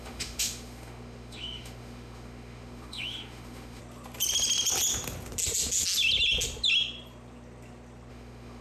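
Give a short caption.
Budgerigars chirping in short scattered calls.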